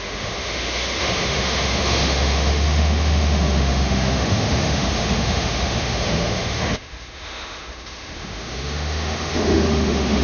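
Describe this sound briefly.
Vehicles driving through a deep flooded ford one after another. Each engine runs low and swells in and out as it passes, over the steady rushing and splashing of the water thrown up around the wheels.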